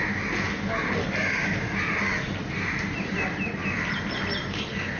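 Crows cawing over and over, a harsh call roughly every half second, with a smaller bird chirping a few quick notes from about three seconds in.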